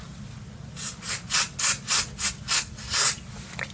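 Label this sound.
hairspray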